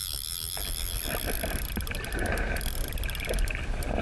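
Shallow water sloshing and splashing around wading legs, over a steady low rumble, with scattered small splashes and knocks.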